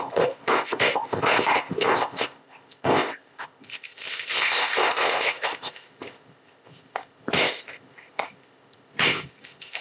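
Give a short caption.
Trading card packs being torn open by hand: pack wrappers crinkling and tearing, and cards being slid, flicked and sorted, in rapid irregular bursts with a few sharper snaps.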